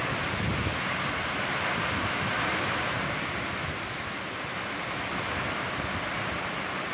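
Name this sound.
rain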